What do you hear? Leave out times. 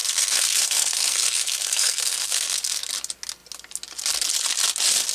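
Plastic packaging crinkling and rustling as a phone charger cable is unwrapped by hand.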